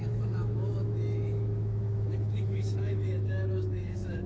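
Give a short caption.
Honda S2000's stroked F20C four-cylinder engine heard from inside the cabin over road noise.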